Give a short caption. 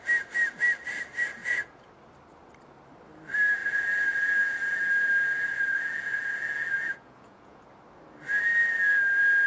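A person whistling three long, steady, high notes with short pauses between them.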